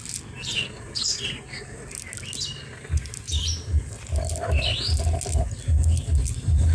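Birds chirping in short, repeated calls. From about three seconds in, a low, uneven rumble comes in and grows louder.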